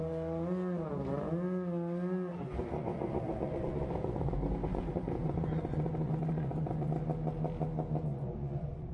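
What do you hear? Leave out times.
Polaris snowmobile engine revving hard under load as the sled is driven up a steep loading ramp.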